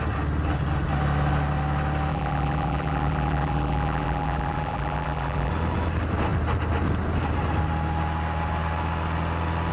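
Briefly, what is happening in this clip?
Radical SR3 race car's engine running, heard from the open cockpit along with wind noise.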